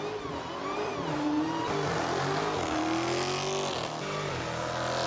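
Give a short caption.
Dodge Charger doing a burnout: the engine revs up and down at high rpm while the spinning rear tyres squeal and hiss on the pavement.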